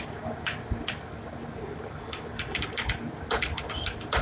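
Computer keyboard typing: scattered key clicks that come faster in the second half.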